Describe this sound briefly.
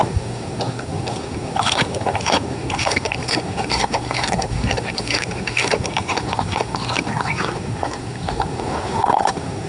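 English setter chewing and crunching a raw carrot: irregular crisp bites and gnawing, with a few sharp, louder crunches spread through.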